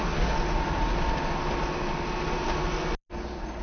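MSRTC bus engine running steadily under road noise, with a steady whine over a heavy low rumble. The sound cuts out abruptly for a moment about three seconds in.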